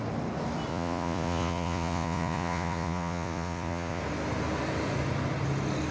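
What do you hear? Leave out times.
Road traffic with large tour coaches' diesel engines running as they pull past, their low hum holding and shifting in pitch, amid cars and motorcycles.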